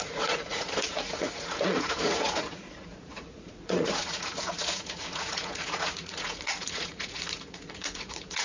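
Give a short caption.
Packaging of a cosmetic organizer being opened by hand: irregular crinkling and rustling with a few sharp clicks.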